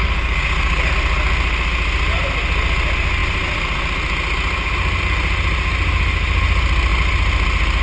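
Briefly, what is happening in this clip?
Go-kart engines idling steadily, a low rumble under an even hiss.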